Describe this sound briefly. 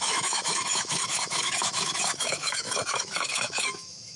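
A cleaver chopping on a wooden chopping stump.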